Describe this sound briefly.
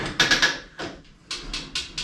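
Hand-operated chain lever hoist (come-along) being pumped under load: bursts of sharp ratcheting clicks in quick succession, stroke after stroke with short pauses, as it tightens the chain dragging a heavy lathe.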